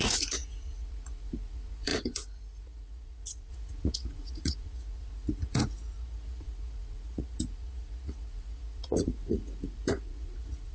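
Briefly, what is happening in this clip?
Sparse, irregular small clicks and taps of a plastic pry tool and a metal pick against a smartphone's internal parts as the flex-cable and coaxial-cable connectors on the subboard are pried loose.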